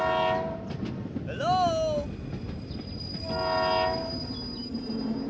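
Train horn sounding two blasts, each about a second long and about three seconds apart, with a short tone that rises and falls between them, over the steady rumble of a running train.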